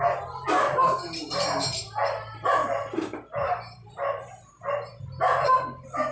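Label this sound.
dog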